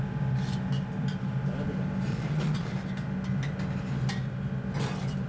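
Long steel spatula scraping and clinking against a large stainless steel kadai in irregular strokes while dry whole spices and onion are stir-roasted, over a steady low kitchen hum.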